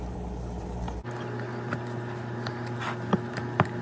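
Utensil stirring a thick pudding mixture in a glass bowl, with soft scraping and scattered sharp clicks against the glass, three louder ones near the end. A steady low hum cuts off abruptly about a second in.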